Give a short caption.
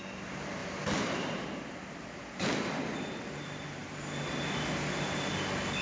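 Forge-shop machinery.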